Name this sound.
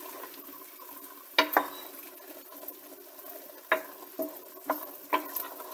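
spoon stirring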